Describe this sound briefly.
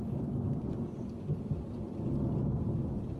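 A long roll of thunder, deep and rumbling.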